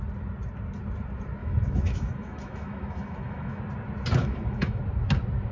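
A basketball strikes the hoop with one sharp, loud bang, then bounces two or three times on asphalt, with a steady low rumble behind it.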